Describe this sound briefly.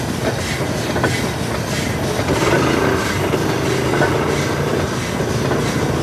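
Case steam traction engine running, with a steady low hum and its exhaust chuffing in an even rhythm.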